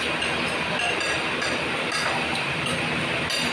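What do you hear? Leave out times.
Eating utensils clinking against a dish.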